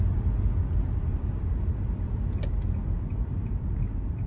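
Road and engine noise inside a moving car's cabin: a steady low rumble, with one sharp click a little past halfway and faint regular ticking after it.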